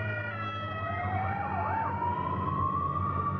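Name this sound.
siren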